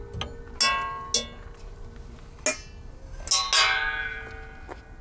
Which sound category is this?
Sound effects > Objects / House appliances